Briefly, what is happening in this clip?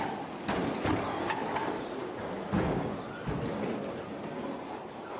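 Several 1/10-scale radio-controlled short course trucks racing, with motors whining and tyres running over the track. Frequent sharp knocks come from landings and hits.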